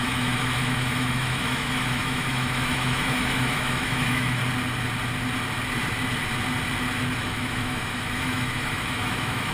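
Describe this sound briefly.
Honda CBF600 SA's inline-four engine running at a steady cruise, heard under steady wind and road noise.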